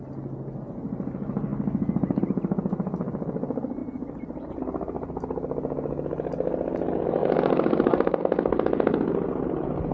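Helicopter flying past, its rapid rotor chop swelling to its loudest about seven and a half seconds in, then easing off.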